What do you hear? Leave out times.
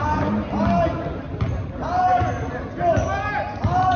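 A basketball bouncing on a hardwood gym floor during a game, with scattered thuds among voices calling out across the gym.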